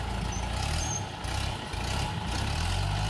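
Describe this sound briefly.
A 68-horsepower John Deere diesel tractor engine running, its speed rising and falling several times.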